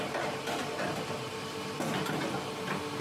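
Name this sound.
body shop work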